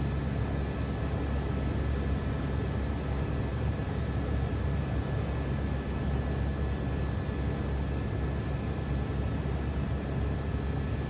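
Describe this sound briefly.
News helicopter in flight, heard from inside the cabin: a loud, steady rotor and engine drone with a thin high whine over it.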